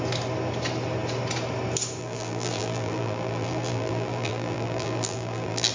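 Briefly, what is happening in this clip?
Irregular small clicks and crinkles from a coiled USB-C charging cable being unwrapped and handled, over a steady low hum.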